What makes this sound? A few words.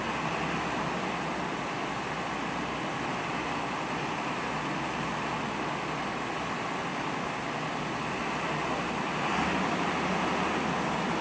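reversing alarm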